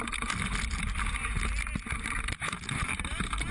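Wind rushing over a microphone mounted on a hang glider in flight: a steady low rumble with a hiss on top, broken by scattered sharp knocks and rattles.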